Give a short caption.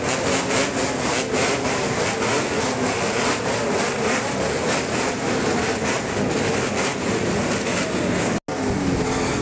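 Many motorcycle engines running and revving together in a packed convoy, overlapping throttle blips with sharp pops.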